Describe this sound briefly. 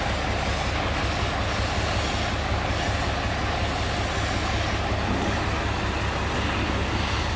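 Mercedes-Benz 2628 tipper truck's V8 diesel engine running steadily at idle, heard close up at the engine bay.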